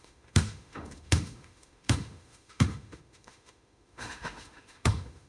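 Basketball dribbled on a stone patio: four sharp bounces about three-quarters of a second apart. During the dunk attempt there is a softer noise about four seconds in, then one more thud shortly after five seconds.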